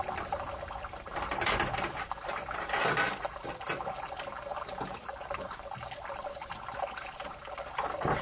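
Wooden plank door being handled: quiet clatter with three sharper wooden knocks, about two seconds in, three seconds in and near the end.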